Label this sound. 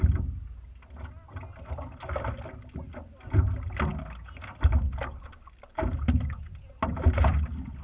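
water splashing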